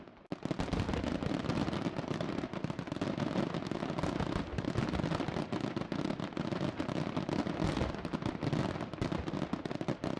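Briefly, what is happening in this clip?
Fireworks display: a rapid barrage of aerial shells bursting, the bangs overlapping with hardly a gap.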